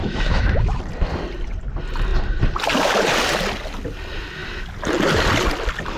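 A hooked tope thrashing at the surface beside the boat, two bursts of splashing about two seconds apart, over lapping water.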